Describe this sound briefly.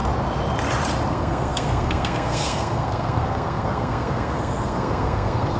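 A few faint clicks and rustles of an archer handling a recurve bow and arrow while setting up a shot, heard over a steady low background rumble.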